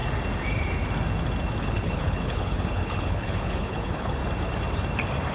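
Outdoor ambience: a steady hiss with a faint, steady high-pitched tone and a few faint clicks.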